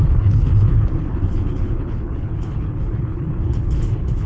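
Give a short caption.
A car driving along a road, heard from inside the cabin.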